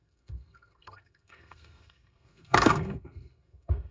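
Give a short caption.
Scattered small clicks, taps and low bumps of hand work on fishing line and heat-shrink tubing.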